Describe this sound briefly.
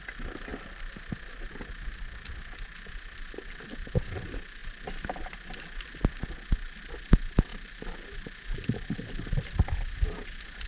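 Underwater reef ambience picked up through a camera housing: irregular faint clicks and crackles over a steady hiss.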